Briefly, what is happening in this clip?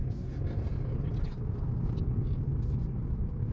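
Steady low road and engine rumble heard inside a moving Audi car's cabin, with a few faint brief ticks.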